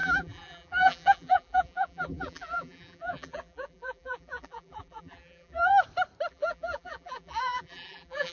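A woman laughing hard and continuously in a laughter-yoga exercise. The laughter comes in rapid runs of high-pitched 'ha' syllables, about six a second, with short pauses between runs.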